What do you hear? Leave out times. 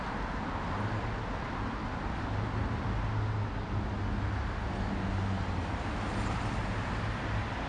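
Steady city traffic: cars and buses running along a busy boulevard with a continuous low engine rumble.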